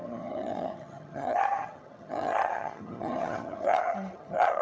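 Dog barking angrily, a run of sharp barks about once a second, with growling between them.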